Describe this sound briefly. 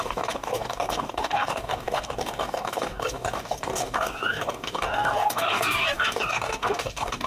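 A flock of Lohmann Brown and black laying hens clucking while feeding on millet from a tin feeder bucket, with a constant patter of quick pecking clicks.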